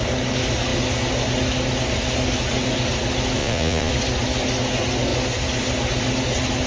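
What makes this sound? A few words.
aquarium pump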